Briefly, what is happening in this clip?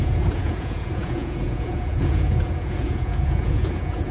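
GEU-20 (GE U20C) diesel-electric locomotive running at speed, heard from the cab: a steady low diesel rumble mixed with wheel and rail noise.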